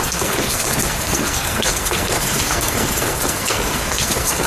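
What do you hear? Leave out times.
Light rain falling steadily: an even hiss dotted throughout with many small, sharp drop ticks.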